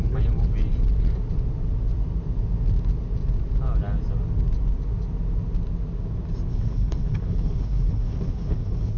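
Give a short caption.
Steady low road and engine rumble of a car driving, heard from inside the cabin, with a few faint clicks.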